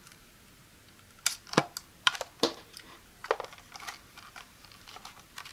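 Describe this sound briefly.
Hands handling a new plastic-bodied steam iron: scattered taps and clicks of fingers on its plastic housing.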